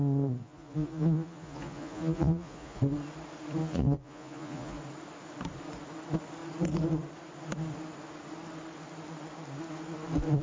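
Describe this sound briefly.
Bees swarming around their nest, buzzing.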